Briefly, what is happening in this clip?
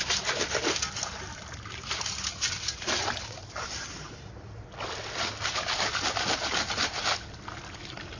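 Long-handled metal mesh sand scoop being dug into a shallow stream's gravel bed and shaken in the water.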